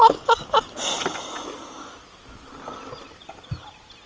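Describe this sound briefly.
A hooked bass thrashing and splashing at the surface beside the boat as it is reeled in on a baitcasting reel and scooped into a landing net.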